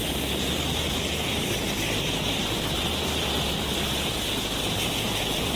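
Cone fountain fireworks burning, giving a loud, steady hiss as they spray showers of sparks.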